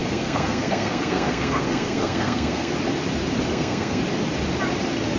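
Steady rush of water pouring from an inlet pipe into a fish pond, with faint distant voices now and then.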